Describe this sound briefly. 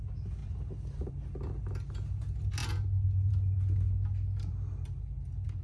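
Scattered light clicks and taps as hands handle a sealed lead-acid battery pack in its metal bracket and move its wires, over a steady low hum.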